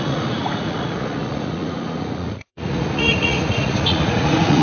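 Steady roadside traffic noise. The sound cuts out for an instant a little past halfway, then returns with a brief high tone like a horn toot.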